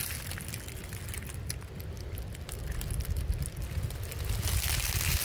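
Footsteps faintly crunching and crackling in dry leaves and twigs on a woodland floor, over a low rumble, growing a little louder near the end.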